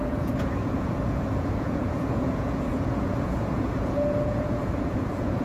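Steady cabin noise inside an Airbus A330-200 airliner, a dense rumble and hiss. A short, thin tone sounds twice over it, once just after the start and again about two thirds of the way through.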